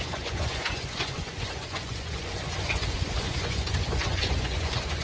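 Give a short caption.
Hailstorm with rain: a dense clatter of hailstones striking over a steady hiss of rain, with a low rumble of wind buffeting the microphone.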